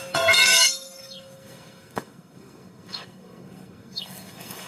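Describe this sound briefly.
Steel crowbar clanking and scraping against the rear leaf-spring shackle and frame while prying the shackle free of its seized rubber bushing.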